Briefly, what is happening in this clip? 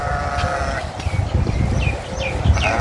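Bleating from a pen of goats and sheep.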